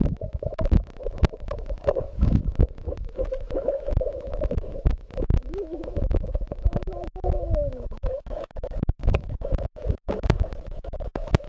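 Underwater sound in a swimming pool, heard by a submerged camera: a muffled low rumble of moving water with many knocks and clicks, and bubbles from a swimmer blowing out underwater. A muffled wavering tone rises and falls about two thirds of the way through.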